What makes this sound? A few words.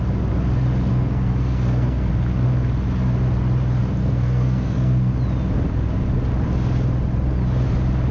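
outboard motor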